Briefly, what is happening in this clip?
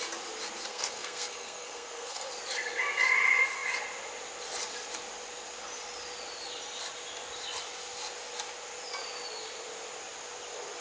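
Kitchen knife cutting and scraping the skin off a whole pineapple.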